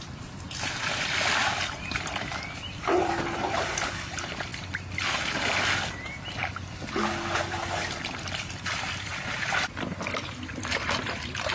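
Water poured from a plastic jug into a steel basin, splashing over vegetables being rinsed in it, in several pours a few seconds apart.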